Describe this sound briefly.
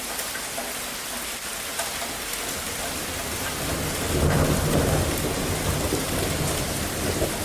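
Steady rain with rolling thunder.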